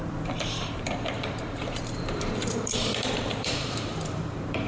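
Scattered light clicks and taps from lab bottles and glassware being handled on a bench, the sharpest about three seconds in, over a low steady room hum.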